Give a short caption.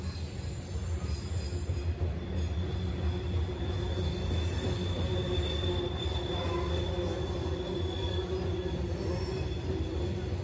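Norfolk Southern freight cars rolling past close by: a steady low rumble of wheels on rail, with wheels squealing in several high tones that swell and fade.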